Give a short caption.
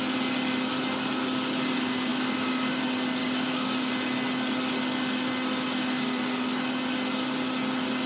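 Electric mixer grinder running steadily with a strong hum as its small stainless steel jar grinds fresh coconut with a little water.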